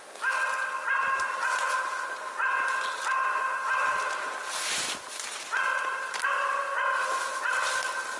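West Siberian Laika barking in a steady series of about ten barks, often in pairs. Footsteps rustle through dry grass.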